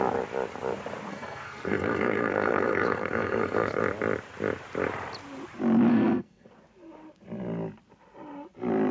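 Rhinoceros vocalising: a long, rough, pitched call lasting several seconds, then, about five and a half seconds in, a series of short calls, some gliding up and down in pitch.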